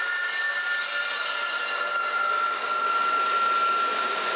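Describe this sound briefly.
A Czech Railways passenger coach rolling past with a steady high-pitched wheel squeal.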